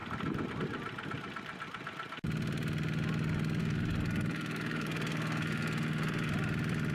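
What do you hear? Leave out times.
Single-cylinder diesel engine of a two-wheel walking tractor running steadily under load, hauling a sack-laden trailer through deep mud.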